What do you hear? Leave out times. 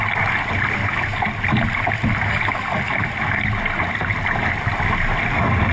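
Water rushing along the hull of a 29er sailing skiff moving at speed, with wind buffeting the deck-mounted camera's microphone.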